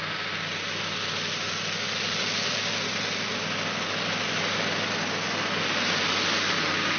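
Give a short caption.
Scania V8 diesel in a converted Steiger Cougar tractor running steadily under load while pulling a cultivator. It grows louder as the tractor approaches, with a hiss building over the engine note.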